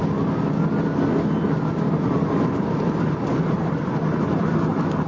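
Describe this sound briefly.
Police siren heard from inside a cruiser at high speed: steady road and engine noise throughout.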